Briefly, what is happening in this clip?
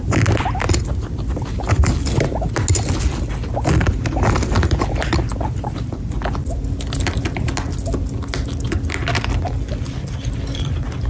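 Guinea pigs chewing and nibbling on hay and dried apple-wood sticks. It comes through as faint, irregular little crunches and clicks, with soft scrabbling on fleece.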